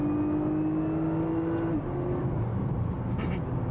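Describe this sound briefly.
Car engine and road noise heard from inside the cabin at highway speed.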